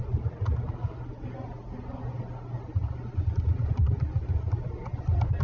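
Computer keyboard being typed on, with scattered faint key clicks, over an uneven low rumble of room and microphone noise that swells in places.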